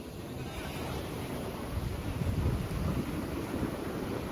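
Sea surf breaking and washing up the beach, with wind buffeting the microphone; the low rush grows louder about two seconds in.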